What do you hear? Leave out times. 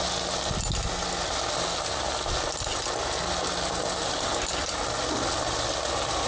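Quail eggs frying in hot oil in a nonstick pan, a steady sizzle fed by water just dripped around the edges to steam them soft, with a couple of low bumps.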